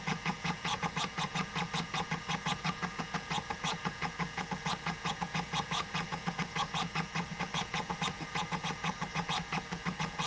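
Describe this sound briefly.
Hitachi DK505-2 26MB stepper-motor hard drive seeking at random during a SpinRite access benchmark.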